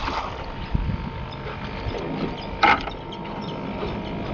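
Fishing reel being cranked, its mechanism clicking, with one sharp knock about three seconds in, over a low rumble.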